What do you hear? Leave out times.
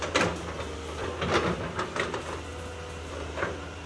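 Caterpillar 320C excavator's diesel engine running steadily.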